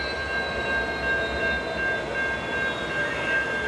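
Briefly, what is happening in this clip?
EMD SD60 diesel locomotives rumbling at a grade crossing while the crossing's warning bell rings steadily.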